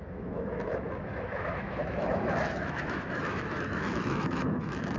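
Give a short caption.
F-15 Eagle fighter's twin jet engines on takeoff and climb-out.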